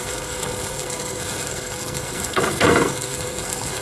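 Potato and dhoka curry simmering in a non-stick pan on a gas stove, a steady soft sizzle and bubbling, with a short louder clatter a little past halfway.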